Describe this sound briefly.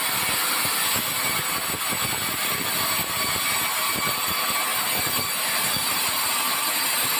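Band sawmill running, its band blade sawing through a white meranti beam: a steady, loud hiss and whine of the blade.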